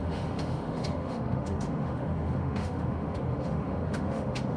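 Two people chewing juicy fresh pineapple, with many short wet mouth clicks and smacks scattered through, over a steady low room rumble.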